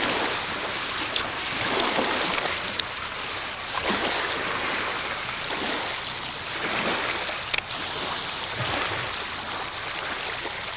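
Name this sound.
lake waves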